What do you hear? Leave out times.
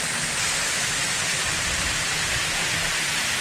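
Steady hiss of water running in a patio fountain, with a low rumble underneath.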